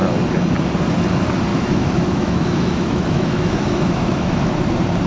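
Heavy rain pouring down together with the steady rumble of an Air Canada Rouge airliner's jet engines at low power, one unbroken even noise.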